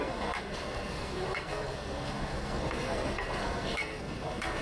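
Metal ladle stirring and scraping noodles in a large iron wok, knocking against the pan about six times at irregular intervals over a steady low rumble.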